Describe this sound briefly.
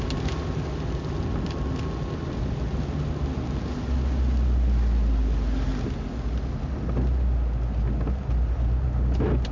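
Car running along a rain-wet road, heard from inside the car: a steady engine note and road noise, the engine pitch shifting as speed changes, with a few short clicks or swishes along the way.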